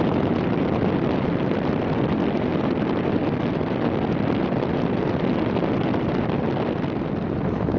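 Steady rushing noise of a car driving along a snow-covered road, tyre and wind noise together.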